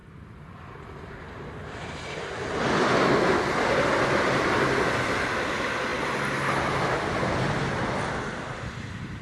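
Arriva CrossCountry Class 170 Turbostar diesel multiple unit passing at speed: the hum of its underfloor diesel engines and the running noise of the train build up, rise sharply about two seconds in as it draws level, hold, then fade as it runs away.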